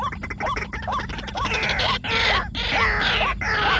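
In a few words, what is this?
waterhen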